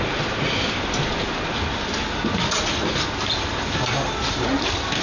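A door's lever latch clicks as the door is pushed open, then a steady low rumble with light rattles and a few scattered clicks.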